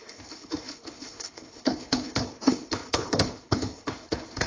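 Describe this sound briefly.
Oiled hands patting and pressing soft kefir dough flat on a countertop into a round flatbread.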